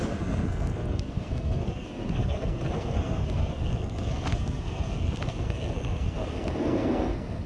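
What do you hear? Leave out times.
Wind noise buffeting the camera's microphone while a snowboard slides through deep powder snow.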